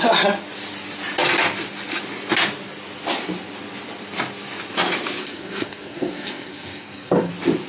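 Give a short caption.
A metal cooking pot clattering and clinking as it is handled and set down.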